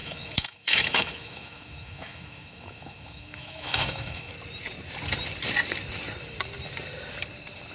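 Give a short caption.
Curry simmering in a steel pot over a wood fire, faint bubbling, with sticks being shifted in the fire.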